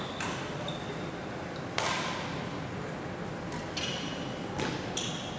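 Badminton racquets striking a shuttlecock in a rally: sharp cracks every one to two seconds, each ringing on in the echo of a large sports hall. Between the hits come short high squeaks of shoes on the court floor.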